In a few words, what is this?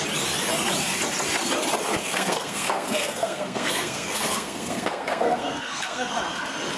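RC truck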